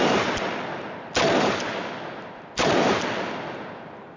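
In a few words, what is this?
revolver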